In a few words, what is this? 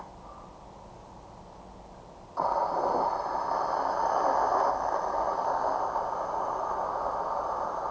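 radio static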